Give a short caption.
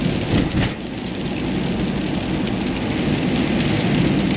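Car on the move.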